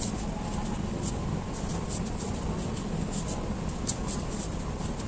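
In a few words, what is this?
crochet hook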